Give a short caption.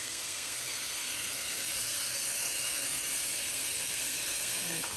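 Kitchen tap running a steady stream of water into a stainless-steel sink of greens soaking in water, rinsing the leaves; an even, steady hiss of splashing water.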